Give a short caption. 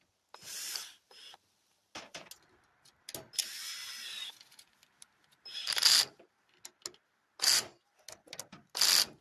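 Worx 20-volt cordless drill-driver running in short bursts, each whine spinning up and back down, as it drives screws at the corners of a plastic case fan to fit metal brackets.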